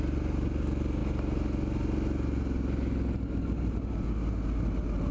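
Suzuki V-Strom 650's V-twin engine running at a steady pace while the motorcycle rides along, heard from on the bike.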